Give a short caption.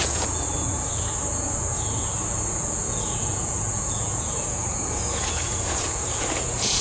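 Insects buzzing steadily on one high pitch.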